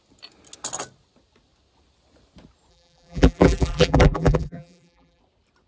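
A camera falling over and clattering on wooden boards: a loud run of knocks and scrapes for about a second and a half, starting a little past the middle, after a light click about half a second in.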